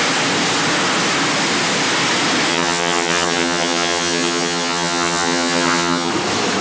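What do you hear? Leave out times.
AV-8B Harrier II's Rolls-Royce Pegasus turbofan with a loud, steady jet-blast roar as the jet hovers in vertical landing.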